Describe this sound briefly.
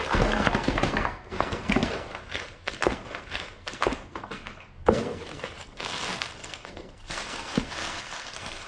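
Crinkling and rustling of plastic bags and shredded plastic Easter grass being handled and pulled apart, with a few sharp knocks.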